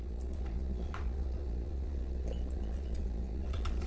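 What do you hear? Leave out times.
Scattered light taps and clinks of cucumber slices being packed by hand into glass mason jars and picked from a plastic colander, over a steady low hum.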